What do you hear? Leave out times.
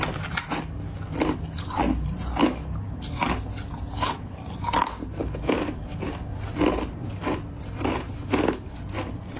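Hard clear ice cubes being bitten and chewed.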